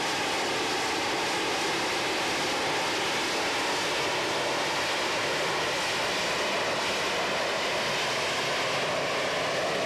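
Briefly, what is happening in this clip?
AV-8B Harrier II hovering, its Rolls-Royce Pegasus vectored-thrust turbofan at high power: loud, steady jet noise whose tone wavers slowly as the aircraft holds and drifts in the hover.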